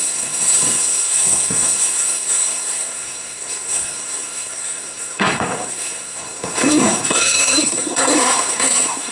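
Kitchen tap running into a stainless steel sink while vegetables are rinsed, then a knock and a few loud, ringing clanks of metal dishware in the sink in the second half.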